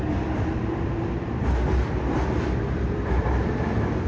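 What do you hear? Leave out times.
Yokohama Blue Line 3000N subway car's Mitsubishi IGBT-VVVF inverter and traction motors, heard from inside the car over a steady running rumble.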